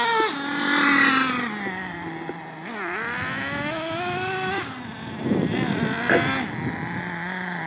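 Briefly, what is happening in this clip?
Traxxas T-Maxx RC monster truck's two-stroke nitro engine running and revving up and down as the truck drives, its pitch rising and falling again and again.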